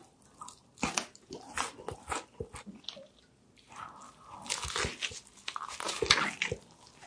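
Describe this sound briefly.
Close-miked eating sounds: crisp crunching and chewing of fried chicken coating, in irregular clusters of sharp crackles.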